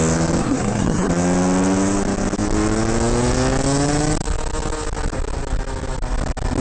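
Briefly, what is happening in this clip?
Rotax 125 two-stroke kart engine running hard, heard onboard over wind noise. The revs dip briefly a couple of times.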